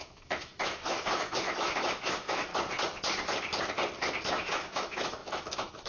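A small audience applauding: a few scattered claps that fill out into steady applause within about a second, then stop near the end.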